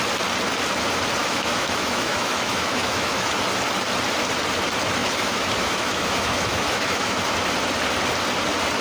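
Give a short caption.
Steady rain falling: an even hiss with no single drops, gusts or breaks standing out.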